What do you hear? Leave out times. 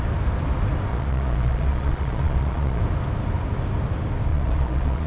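Steady low wind rumble buffeting an action camera's microphone during a bicycle ride.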